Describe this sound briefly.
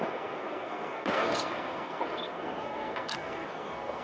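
Aerial firework shells bursting in a display.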